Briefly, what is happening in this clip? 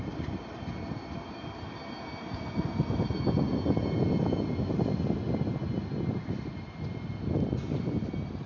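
Alstom Citadis tram passing close by on curved track, with a steady high-pitched whine from its wheels and running gear. Gusty wind buffets the microphone throughout.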